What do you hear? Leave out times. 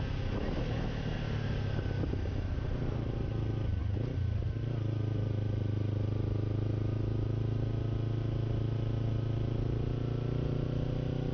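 Kawasaki Ninja 250 parallel-twin engine running through a BEET NASSERT Evolution Type II titanium slip-on muffler while riding.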